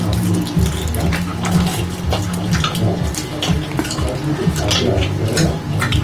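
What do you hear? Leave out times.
Cat eating a whole raw chick, chewing and tearing at it: a run of small wet clicks and crunches.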